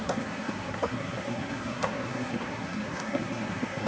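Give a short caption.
Steady low mechanical hum of a kitchen appliance or fan, with a few light clicks of wooden chopsticks against a nonstick pan as instant noodles are tossed.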